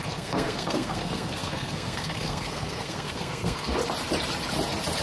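Soup bubbling in a metal pot on a gas cooker, under a steady hiss, with a few short knocks of the stirring spoon against the pot.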